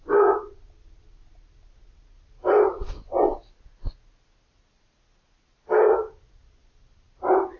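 A dog barking, five short single barks at irregular gaps, with a faint click about four seconds in.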